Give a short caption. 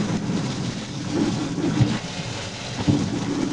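Kitchen sink sprayer spraying a steady stream of water onto a bare plastic keyboard frame, splashing into a stainless steel sink, with a few low thumps along the way.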